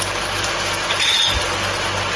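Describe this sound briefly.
Chicken breast sizzling in a wok.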